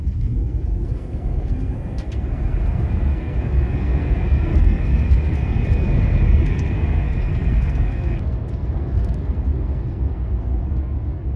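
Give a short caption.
Inside the cabin of a Tesla Model 3 Performance, its two electric motors whine and rise in pitch over loud road and tyre rumble as it accelerates hard from a standstill.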